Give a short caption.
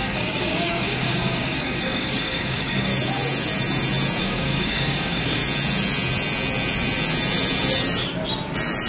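Coil tattoo machine buzzing steadily as it works the needle into the skin.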